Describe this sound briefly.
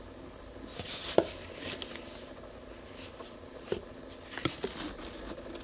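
Hands handling and turning a plastic (HDPE) motor oil bottle: scattered light clicks and knocks with fingers rubbing on the plastic.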